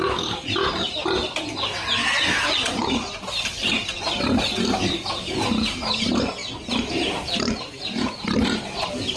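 Large White fattener pigs grunting, a quick run of short grunts from several animals.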